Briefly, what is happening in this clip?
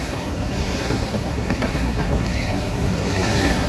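Double-stack intermodal freight cars rolling past at close range: a steady rumble of steel wheels on rail, with recurring clicks and light squeals from the wheels.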